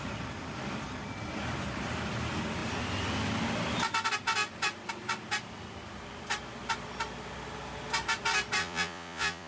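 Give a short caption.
Bus engine and road noise while under way, the engine's pitch climbing as it accelerates.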